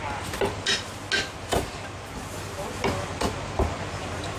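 Chinese cleaver chopping through a whole poached chicken onto a round wooden chopping block: seven sharp chops, a run of four in the first two seconds, a pause, then three more.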